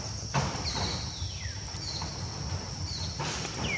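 Outdoor ambience: a steady high-pitched insect buzz, with several short falling chirps and a constant low rumble of wind on the microphone. A brief noisy rush comes about half a second in and again near the end.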